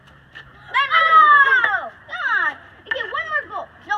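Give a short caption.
Street hockey on asphalt.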